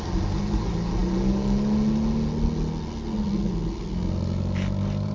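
A motor vehicle's engine running close by, its pitch rising a little and falling back midway, over wind rumbling on the microphone of a moving bicycle. A couple of sharp clicks near the end.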